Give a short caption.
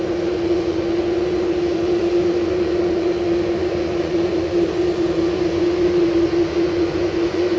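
Airbus A330-300's twin General Electric CF6-80E1 turbofans running at low power as the airliner taxis after landing. A steady jet drone with a strong whine that grows louder as the aircraft draws near.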